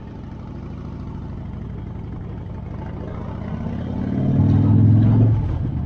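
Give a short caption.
Motorcycle engine at highway speed, heard from on the bike with wind rush.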